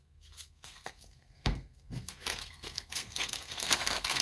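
Foil wrapper of a Magic: The Gathering draft booster pack being torn open and crinkled by hand. A knock comes about one and a half seconds in, and the crinkling builds to its loudest near the end.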